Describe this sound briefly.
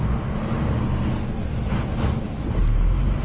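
Cummins B-series diesel in a Zil-131 military truck running under load as the truck drives slowly, heard from inside the cab. A few short knocks and rattles are heard over the steady engine sound.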